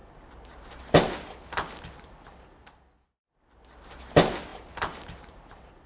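A bare foot striking a padded kick shield in two front kicks, each a loud sharp smack followed about half a second later by a lighter thud.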